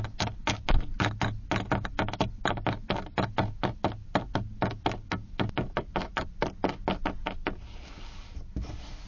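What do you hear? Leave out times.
Sand in a glass being pressed down with a wooden tamper: a dense, steady crunching that stops suddenly.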